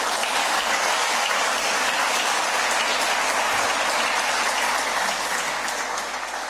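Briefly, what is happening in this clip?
Audience applauding steadily.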